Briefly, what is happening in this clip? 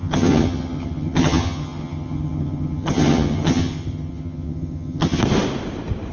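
Consumer aerial fireworks going off.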